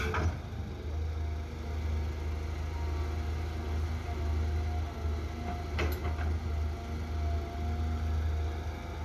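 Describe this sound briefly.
Caterpillar hydraulic excavator working. Its diesel engine runs steadily with a low hum, a faint steady whine comes and goes, and about five sharp metallic clanks ring out.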